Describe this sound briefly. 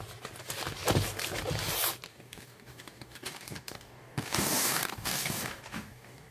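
Plastic shrink-wrap on an LP jacket tearing and crinkling as it is pulled away and the record is slid out.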